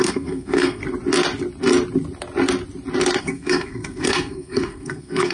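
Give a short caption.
Close-up chewing of a mouthful of dry, crunchy chalk.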